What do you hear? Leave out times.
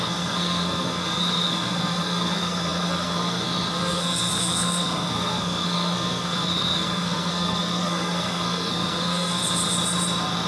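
A steady machine-like hum.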